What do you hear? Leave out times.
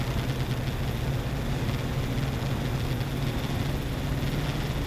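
Yuneec Typhoon G drone's electric motors and propellers making a steady, loud hum as it flies, picked up by the camera on board.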